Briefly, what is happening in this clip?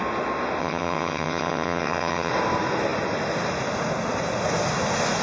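Jet engine noise of an airliner on low final approach, a four-engine Airbus A340-600.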